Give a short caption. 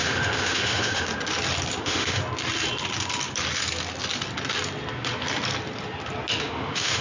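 A hand rummaging through a plastic basket of plastic alphabet letters and folded paper slips: continual light clattering and clicking of the plastic letters, with paper rustling.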